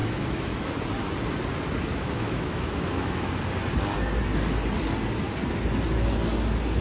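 City street traffic noise: a steady wash of passing vehicles with a low rumble that grows heavier about halfway through.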